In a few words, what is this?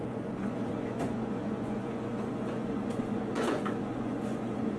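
mortar and pestle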